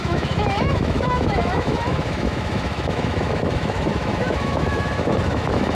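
A small wooden motorboat under way: its engine runs with a dense low rumble and wind buffets the microphone. Voices are faintly heard about half a second in.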